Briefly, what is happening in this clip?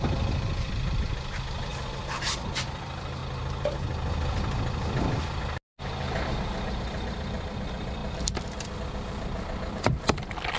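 Car engine idling steadily while the tyre rolls over things and crushes them, with a scatter of sharp cracks and crunches: a plastic toy keyboard breaking and an aluminium soda can being flattened.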